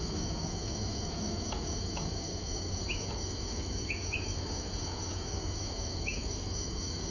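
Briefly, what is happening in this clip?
Steady high-pitched insect chorus with a fine pulsing trill, joined a few times by brief short chirps.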